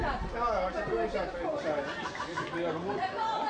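Indistinct chatter of spectators, several voices talking at once.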